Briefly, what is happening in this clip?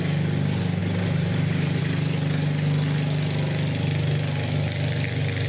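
An engine running steadily at a constant speed, a loud, even low drone that keeps on without change.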